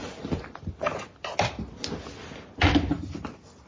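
A few quiet clicks and knocks of jars of craft supplies being handled on a tabletop, the loudest about two and a half seconds in.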